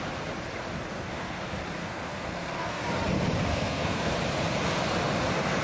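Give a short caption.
Ocean surf breaking on a sandy beach.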